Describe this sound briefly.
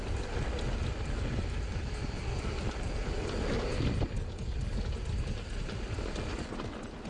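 YT Industries mountain bike riding fast down a packed-dirt trail: tyres rumbling over the dirt and the bike rattling over the bumps, with wind on the microphone.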